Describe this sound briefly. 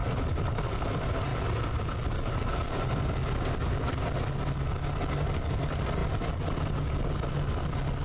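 Steady loud driving noise in the open cockpit of a Birkin Seven sports car on a mountain road: a continuous rumble with a low drone that shifts slightly in pitch.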